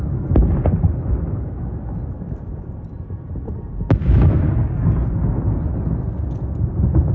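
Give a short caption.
Aerial firework shells bursting.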